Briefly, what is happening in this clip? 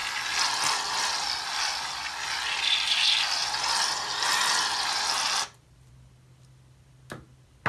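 Aerosol can of shaving cream spraying foam onto a wet sponge.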